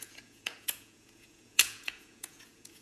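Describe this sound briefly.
Sharp metallic clicks of a steel folding knife snapping against and coming off the magnetic base of a Milwaukee ROVER flood light, a handful of them.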